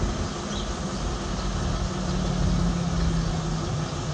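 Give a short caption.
Alstom AD24C diesel-electric locomotive running its diesel engine at low speed as it draws a passenger train into a station.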